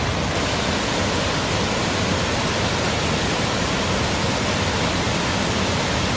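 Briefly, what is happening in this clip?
Mountain waterfall: a steady, even rush of falling water that does not change.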